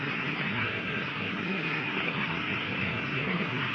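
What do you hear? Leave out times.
Boeing 737 airliner's jet engines running steadily as it taxis.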